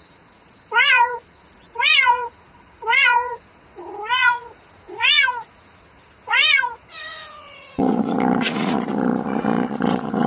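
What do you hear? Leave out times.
Domestic cat meowing over and over, calling for a mate.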